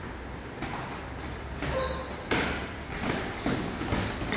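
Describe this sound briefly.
Boxing gloves landing on a sparring partner as dull thuds.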